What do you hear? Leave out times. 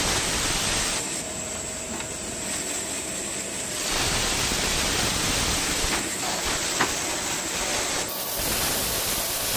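Wood-cutting band saw running and cutting through wooden strips, a loud steady hiss-like noise that shifts several times as pieces are fed through the blade.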